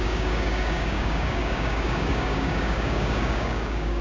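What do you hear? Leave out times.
Steady, loud drone of running engine-room machinery on a cargo ship: separators, pumps and compressors together, with a deep rumble underneath.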